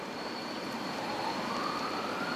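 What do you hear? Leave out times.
Outdoor background rush with a distant siren.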